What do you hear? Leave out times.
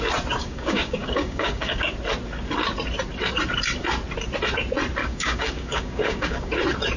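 Close-miked chewing of aged-kimchi rice wraps.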